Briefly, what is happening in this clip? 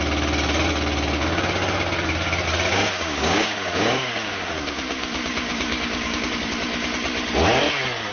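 Stihl MS441 two-stroke chainsaw on a cold start.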